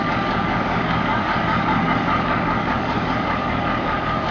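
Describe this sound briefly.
EMD 645 V8 diesel engine of a DBR-class locomotive running steadily at low power as the locomotive creeps along, a low engine note with a steady high whine over it.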